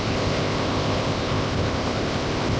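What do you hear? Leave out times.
Water rushing steadily over a canal spillway, an even, loud rush with no breaks.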